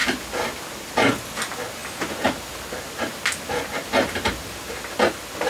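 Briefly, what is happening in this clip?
Narrow wood chisel chopping and paring out a small mortise in a wooden box collar.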